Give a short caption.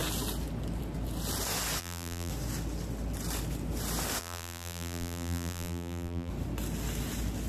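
Plastic leaf rake dragging storm-fallen leaves and small branches across bare ground in a few separate sweeps.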